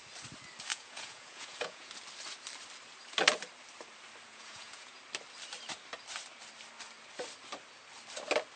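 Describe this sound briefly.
Scattered light knocks and clicks of yellow bamboo poles being handled and shifted on the ground.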